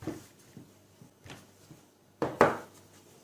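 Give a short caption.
Rolling pin working a round of yeast dough on a silicone baking mat: irregular soft knocks and taps as the pin is rolled, set down and picked up.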